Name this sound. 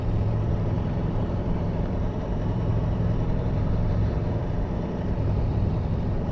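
motorcycle engine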